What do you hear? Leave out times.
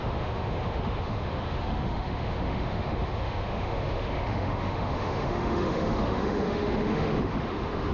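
Wind rushing over the camera microphone of a bicycle moving at about 42 km/h, a loud steady rumble. The hum of motor traffic on the highway comes through at times.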